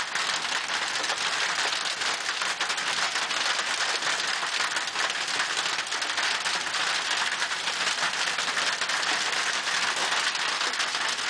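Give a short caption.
Monsoon hailstorm: hail and heavy rain pelting down without let-up, a dense, steady hiss made of countless small impacts.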